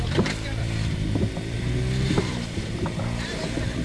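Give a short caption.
Side-by-side UTV engine running at low revs, rising and falling a little as it crawls over rock.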